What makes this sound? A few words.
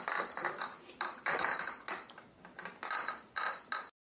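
glass bottles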